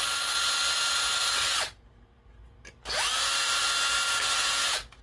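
Cordless drill with a small 1/16-inch (1.5 mm) bit drilling out screw holes in a drone's plastic GPS housing, in two runs of about two seconds each. The motor whine holds a steady pitch, stops about one and a half seconds in, spins up again about a second later and stops near the end.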